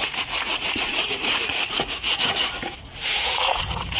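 Dry potting soil being scooped and scraped with a foam cup: a gritty scratching and rustling made of many short scrapes, dipping briefly about three seconds in and then coming back louder in two rushes near the end.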